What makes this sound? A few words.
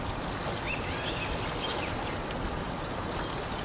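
bird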